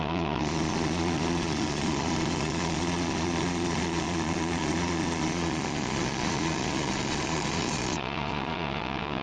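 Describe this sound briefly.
Yak-52's nine-cylinder M-14P radial engine and propeller running steadily in flight, heard from inside the cockpit as an even drone.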